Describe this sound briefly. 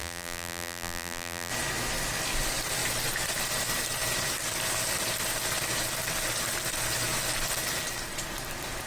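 Meat frying in a hot pan under a mesh splatter screen.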